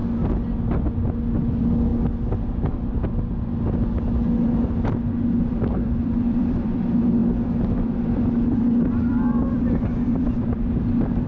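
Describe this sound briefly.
Jet boat's twin 496-cubic-inch V8 engines running at a steady, even pitch while cruising, with wind on the microphone.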